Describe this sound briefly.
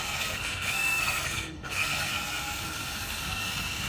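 Electric motors and gearing of a Huina RC excavator whining as it works its boom, arm and bucket and turns. The whine glides up and down in pitch as each motion starts and stops.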